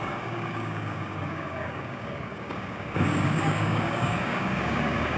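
Tata Hitachi crawler excavator's diesel engine running as it works its boom, growing clearly louder about three seconds in.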